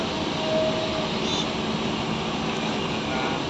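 Crawler excavator's diesel engine running steadily as it works its arm, heard as an even distant drone, with a short sharp knock just after the start.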